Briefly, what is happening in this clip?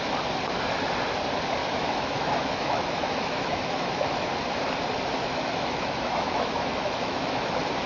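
Stream water running steadily through and over a beaver dam of ice-coated sticks, an even, unbroken noise.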